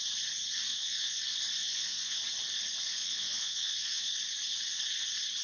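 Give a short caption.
A steady, high-pitched chorus of insects calling continuously in the background.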